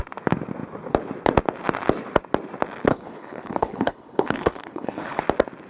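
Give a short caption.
Linked firework batteries (cakes) firing at close range.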